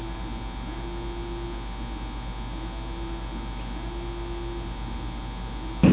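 Steady electrical mains hum with a faint thin tone that comes and goes about once a second. Near the end, two sharp knocks about half a second apart as the plastic glue bottle is put down on the table.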